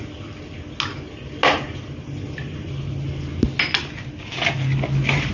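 Red dates being mixed by hand with flour and salt in a bowl: scattered light knocks and clicks of dates and fingers against the bowl, a few of them sharp.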